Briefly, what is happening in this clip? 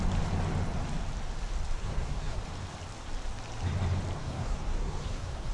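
Freezing rain falling in a steady hiss and patter, over a heavy low rumble that swells and fades.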